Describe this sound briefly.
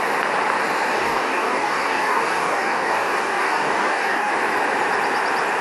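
Steady rush of flowing river water.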